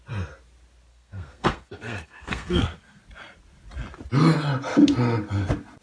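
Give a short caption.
A man's voice giving short yells and grunts, several times with quiet gaps between.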